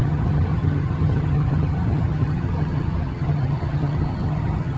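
Steady low hum of a Queensland Rail SMU 200 electric train standing at the platform, its onboard equipment running.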